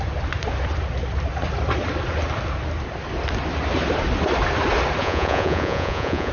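Steady outdoor rumble of wind and surf with wind buffeting the microphone, a few light clicks early on, and louder irregular rustling and scraping from about three and a half seconds in.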